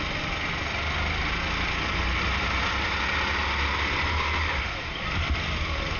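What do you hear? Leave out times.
Go-kart heard from onboard while lapping.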